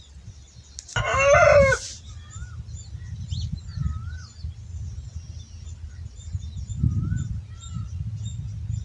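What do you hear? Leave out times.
Small birds chirping and twittering.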